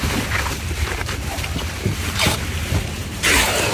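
Plastic wrapping crinkling and rustling as wrapped bundles are handled, with a short louder burst about two and a half seconds in and a longer, louder one near the end.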